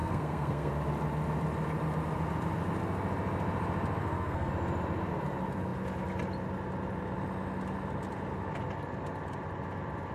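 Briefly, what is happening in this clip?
Detroit Diesel Series 60 engine of a 2002 MCI D4000 coach heard from inside the cabin at the back of the bus.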